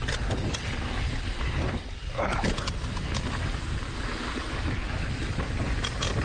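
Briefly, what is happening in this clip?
Mountain bike descending a dirt trail: wind buffets the camera microphone, and the tyres run over dirt while the bike clicks and rattles over bumps.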